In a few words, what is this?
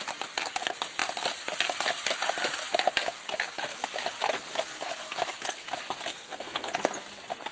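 horse hooves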